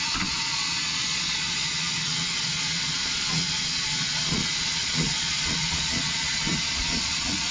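Small steam locomotive hissing steam steadily as it is about to set off. A low hum runs under the hiss, and from about three and a half seconds in a low beat repeats roughly twice a second.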